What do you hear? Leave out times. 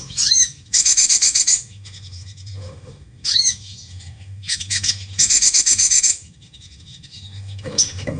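Male olive-backed sunbird (sogon) singing.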